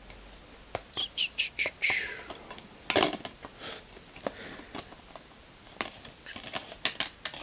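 DVDs being pushed onto the snap-in hubs of a plastic multi-disc DVD case, with a series of quiet clicks, knocks and plastic creaks as the case is handled. The loudest knock comes about two and a half seconds in, and a short squeak comes just before.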